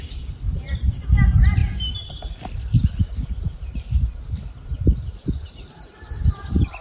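Small birds chirping and trilling in quick repeated phrases, over an irregular low rumble of wind buffeting the microphone.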